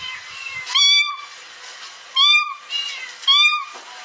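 Kitten meowing repeatedly: four short, high-pitched meows about a second apart, each rising and then falling in pitch.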